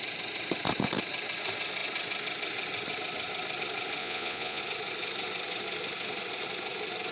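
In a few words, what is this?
car engine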